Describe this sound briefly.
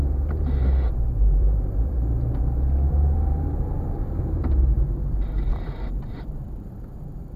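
Car engine and road rumble heard inside the cabin as the car drives along.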